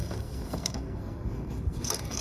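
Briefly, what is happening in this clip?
Gloved hands handling wiring connectors and hoses in a car's engine bay: a scatter of light clicks and scrapes over a steady low rumble.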